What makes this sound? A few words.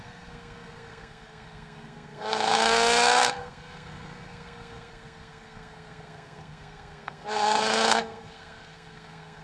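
car engine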